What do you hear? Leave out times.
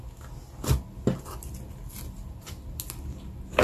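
Thick clear-plus-clay slime being squeezed, folded and stretched by hand, giving irregular sticky crackles and small bubble pops, a few louder than the rest.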